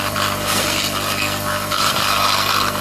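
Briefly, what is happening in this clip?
Hot-air rework station blowing steadily with a low hum as it heats a flux-coated MOSFET on a TV power board to desolder it. A few light clicks and scrapes of metal tweezers on the board.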